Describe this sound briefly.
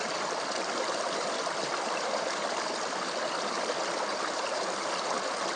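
Steady babbling and rushing of a flowing stream running over rocks.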